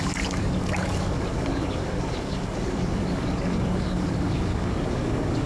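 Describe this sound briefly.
A steady low mechanical hum under outdoor ambience.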